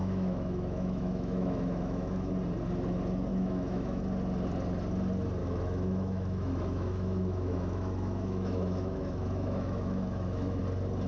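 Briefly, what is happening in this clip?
Toro Recycler self-propelled petrol lawn mower running steadily while cutting overgrown grass and weeds.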